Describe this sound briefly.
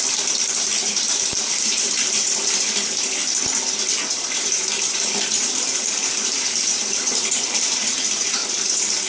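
Bathtub tap running steadily, water pouring into the tub.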